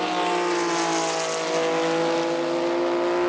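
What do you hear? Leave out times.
Porsche 911-derived racing cars, turbocharged 935s among them, passing one after another at speed. Their flat-six engines rise and fall in pitch through the gears in repeated swells as each car goes by.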